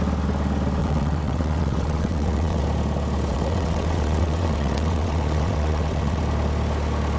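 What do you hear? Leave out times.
Cessna 152's four-cylinder Lycoming engine and propeller running steadily at low power while taxiing after landing, heard from inside the cabin.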